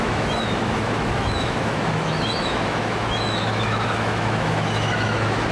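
Steady outdoor background noise with a low, even hum that grows a little stronger in the second half, and faint, short high chirps now and then.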